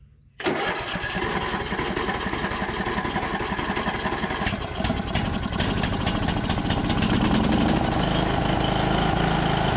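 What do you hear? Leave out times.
Bolens riding mower's engine cranked on choke for its first start after its carburetor was cleaned.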